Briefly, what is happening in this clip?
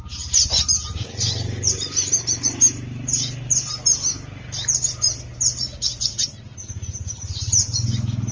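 Small finches in a mixed aviary chirping: a steady stream of short, high calls.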